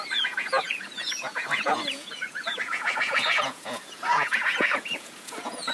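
A mixed flock of geese and chickens calling together at feeding time, with many overlapping goose honks and chicken clucks.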